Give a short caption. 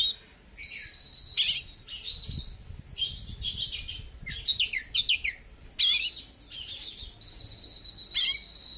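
Oriental magpie-robin (kacer) singing sharply in the fast, chattering 'konslet' style.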